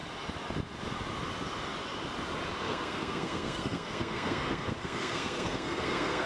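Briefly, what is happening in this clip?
Kawasaki R188 subway train approaching on elevated steel track and pulling into the station, its wheel and running noise growing steadily louder as it nears.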